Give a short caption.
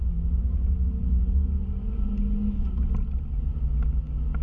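VW Polo Mk2 (86c) four-cylinder engine driven hard, heard from inside the cabin: the engine note climbs through the revs and drops back at each gear change or braking, over a heavy low rumble of road and wind noise.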